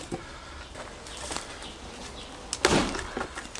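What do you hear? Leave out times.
Firewood being split by hand.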